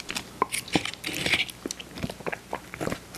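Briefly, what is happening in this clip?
Close-miked crunching and chewing of crispy fried chicken nuggets.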